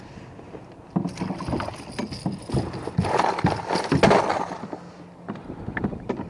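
Handling noise as a caught trout is swung aboard a kayak in a fish lip gripper and set down on the floor mat: a busy run of knocks, taps and rustling, loudest about two thirds of the way through, with a few scattered knocks before and after.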